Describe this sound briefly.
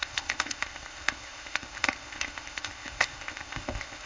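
River Lagan rapids rushing over rocks close to the microphone: a steady rushing with a low rumble, dotted with frequent irregular sharp splashes.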